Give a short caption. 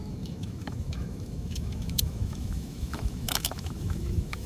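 Clear plastic blister packaging crinkling and crackling as it is handled and pulled open, with irregular sharp clicks, over a steady low rumble.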